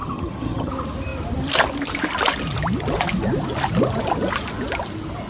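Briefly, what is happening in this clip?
Water splashing and sloshing as a plastic toy dump truck is pulled up out of murky water.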